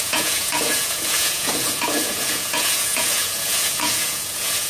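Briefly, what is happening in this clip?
Onions and green chillies sizzling in ghee in a pressure cooker.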